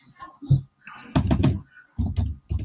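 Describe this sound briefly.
Typing on a computer keyboard: a run of irregular keystrokes.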